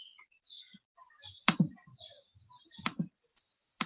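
Three sharp computer-mouse clicks, each a quick double press-and-release, coming about a second and a half and then a second apart, over faint hiss.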